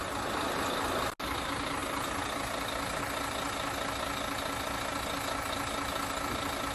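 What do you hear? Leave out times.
Engine of a truck-mounted crane running steadily.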